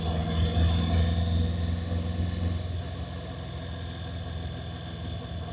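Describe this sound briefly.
Honda NC750X motorcycle's parallel-twin engine running steadily under the rider.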